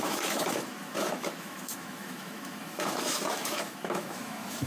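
Wood fire in a small tin-can woodgas stove crackling, freshly fed twigs giving irregular sharp clicks and pops in short clusters over a faint hiss.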